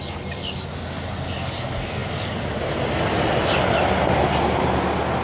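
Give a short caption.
Pickup truck driving past.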